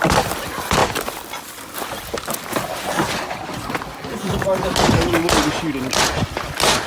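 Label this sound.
gunshot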